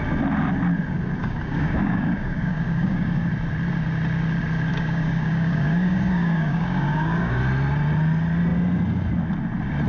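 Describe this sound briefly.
Motorcycle engine running under way, picked up by a camera mounted on the bike.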